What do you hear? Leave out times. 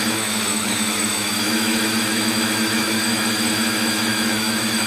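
Tricopter's three electric motors and propellers running in flight, heard close up from a phone mounted on the frame: a steady multi-tone hum whose pitch wavers slightly with throttle.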